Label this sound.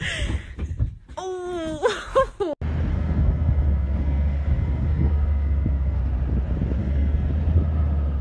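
vehicle engine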